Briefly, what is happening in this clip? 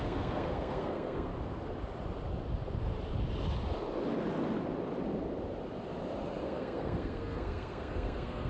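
Ocean surf breaking and washing up a sandy beach, rising in surges, with wind buffeting the microphone.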